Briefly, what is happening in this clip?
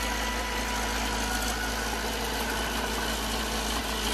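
Diesel engine of heavy earthmoving equipment running steadily, with a deep low hum.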